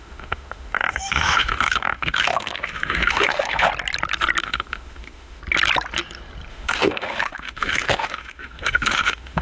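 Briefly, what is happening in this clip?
Sea water splashing and gurgling against a waterproof camera bobbing in the waves, with many sharp, irregular splashes as the water washes over the lens.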